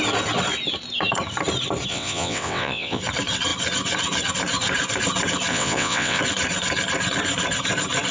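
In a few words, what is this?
wire brush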